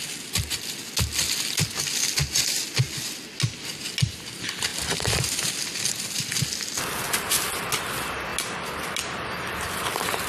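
Metal blade of a Chafon compact emergency shovel stabbed again and again into woodland soil, a sharp chop about every two-thirds of a second, breaking ground for a Dakota fire pit. After a short break, a few lighter strokes follow at the same pace.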